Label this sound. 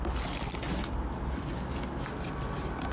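slime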